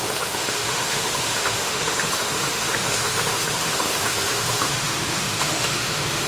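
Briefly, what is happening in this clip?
Mung dal kachoris deep-frying in oil in a kadhai on a medium flame: a steady, even bubbling sizzle. A few faint ticks come from metal tongs turning them in the pan.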